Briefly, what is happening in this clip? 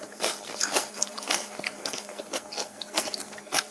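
Close-miked crunching and chewing: crisp, irregular bites of a pickled-radish wrap with smoked duck and fresh vegetables, with small clicks and scrapes between bites.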